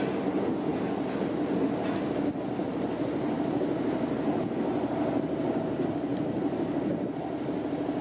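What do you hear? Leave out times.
Tour boat's engine running steadily: an even drone with a held steady tone above it.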